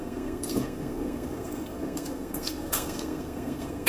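Eating sounds at a table: forks clicking now and then against salad plates, with wet mouth sounds of chewing spinach salad; the sharpest click comes near the end. A steady low hum runs underneath.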